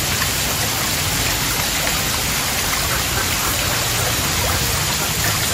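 Steady outdoor ambient noise: a faint even hiss with scattered soft ticks.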